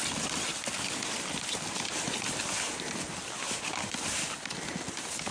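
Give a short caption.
Snowshoe footsteps crunching in deep snow.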